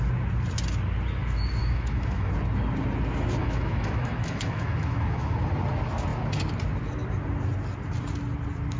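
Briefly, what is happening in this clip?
Soil being scratched and picked loose from a small cedar seedling's root ball with a thin pointed tool.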